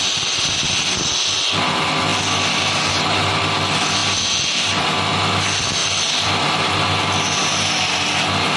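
Motor-driven belt grinder running steadily with a low hum, the abrasive belt grinding a knife's bone handle pressed against it. The grinding sound shifts every second or two as the handle is worked against the belt.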